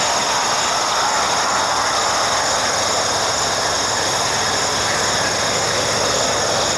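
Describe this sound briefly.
Steady chorus of crickets, several high tones held without a break, over a faint even rushing hiss.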